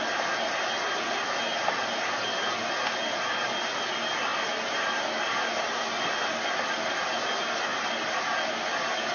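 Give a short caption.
Handheld Vidal Sassoon hair dryer blowing steadily, a rush of air with a thin high whine running through it.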